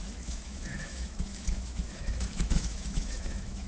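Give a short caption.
Mountain bike rolling over a wet, muddy trail: tyre hiss and spatter with small clicks and rattles from the bike.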